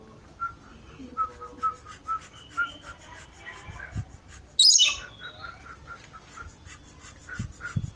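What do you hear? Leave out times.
A caged lorikeet screeching.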